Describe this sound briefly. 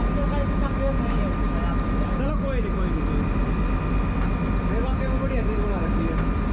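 Large diesel engine of a Wirtgen WR 2400 road recycler, a 430 hp twin-turbo Mercedes-Benz, idling steadily: a loud low rumble with a constant high whine over it.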